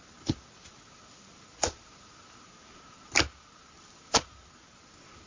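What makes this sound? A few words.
slime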